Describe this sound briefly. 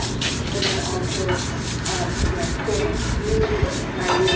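Foam brush rubbing boiled linseed oil into a charred cedar board in repeated short back-and-forth strokes, faint.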